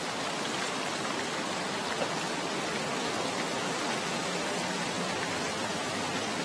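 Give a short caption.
Steady rain falling, an even hiss.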